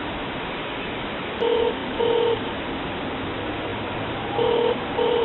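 Telephone ringback tone heard down the line: pairs of short beeps, a double ring repeating about every three seconds, as a transferred call rings without being answered. Steady telephone-line hiss runs underneath.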